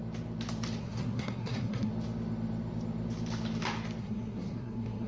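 A tarot deck being shuffled by hand: a run of light clicks and flicks of card edges, with one louder slap about three and a half seconds in, over a steady low hum.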